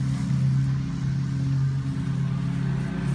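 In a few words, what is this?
lawn mower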